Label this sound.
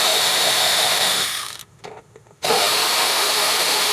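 cordless ratchet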